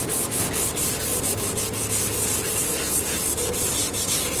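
Scotch-Brite abrasive pad scrubbing anti-corrosive gel into a bare aluminum valve cover in light circular strokes, lifting the fuzzy corrosion: a faint, rhythmic scratchy rubbing, about four to five strokes a second.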